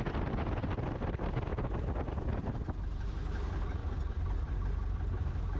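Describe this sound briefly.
A Super Cub's engine heard from inside the cockpit as it lands on a gravel bar on big tires.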